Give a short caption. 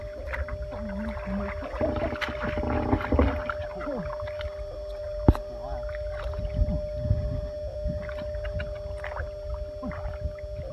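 Hands sloshing and squelching through shallow muddy water and soft mud while groping for fish, with four sharp knocks standing out and a faint steady hum underneath.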